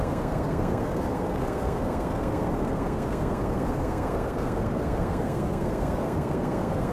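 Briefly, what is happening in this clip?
Steady rush of wind over a handlebar-mounted phone's microphone on a Honda VTR250 V-twin motorcycle cruising at about 80 km/h, with the engine running under it.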